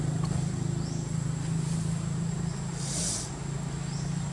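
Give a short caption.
Forest ambience: a steady high insect whine over a steady low hum.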